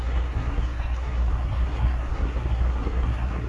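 Steady low rumble of a camper van driving on a motorway, heard from inside the cab: engine and tyre noise with no distinct events.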